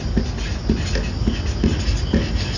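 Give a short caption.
Marker pen writing on a whiteboard: a string of short, irregular strokes and light taps as a word is written out.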